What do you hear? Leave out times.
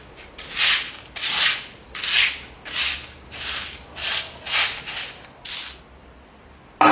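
A paintbrush sweeping rust dust off cardboard in about ten quick even strokes.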